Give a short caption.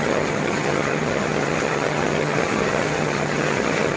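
Heavy tropical downpour: a steady, loud hiss of rain pouring onto wet pavement and puddles, with no letup.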